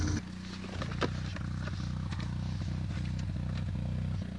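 Can-Am 6x6 ATV's V-twin engine idling steadily, with a few sharp clicks and clatter of hands and a tool working on parts at the front of the machine.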